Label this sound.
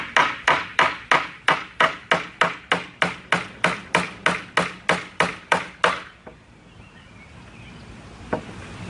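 hammer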